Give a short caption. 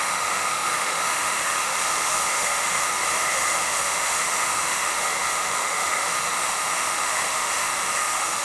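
Pet grooming dryer running steadily, a constant whine over rushing air, as it blows on a wet dog's coat.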